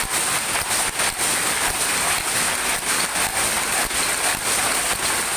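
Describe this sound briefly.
Several shuttle power looms running together, making a loud, steady, dense clatter of fast overlapping knocks.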